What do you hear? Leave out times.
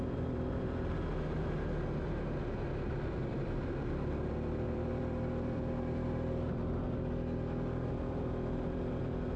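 Linhai 500 ATV's single-cylinder engine running under way, loud and continuous. Its pitch rises and falls a few times as the throttle is opened and eased off.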